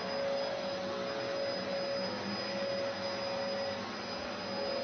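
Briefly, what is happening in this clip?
Dyson DC04 upright vacuum cleaner running as it is pushed over carpet: a steady motor whine over the rush of air, swelling slightly with the strokes.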